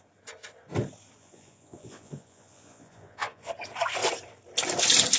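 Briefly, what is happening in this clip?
Window glass and frame being washed by hand with a wet cloth: irregular bursts of rubbing and wiping with water, among scattered knocks and clicks.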